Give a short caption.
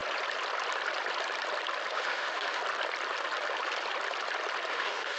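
Mountain stream running over rocks.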